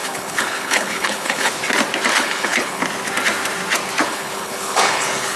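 Small irregular clicks and taps of screws and a plastic display faceplate being handled against a fridge's metal front panel while the screws are started, with a faint steady hum underneath.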